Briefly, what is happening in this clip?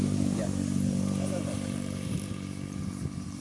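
A motor vehicle engine idling steadily, a low even hum.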